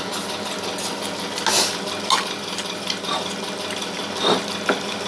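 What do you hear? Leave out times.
Squid adobo simmering in a pan on a gas stove over a steady low hum.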